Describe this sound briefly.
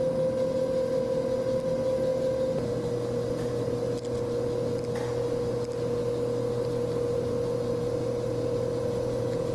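Ransome 200P welding positioner's electric gear drive running, a steady machine whine that shifts slightly in pitch a couple of times.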